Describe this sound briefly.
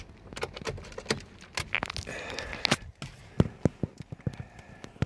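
Irregular clicks, taps and rustling from handling in a car's cabin as someone moves about in the seat with the phone.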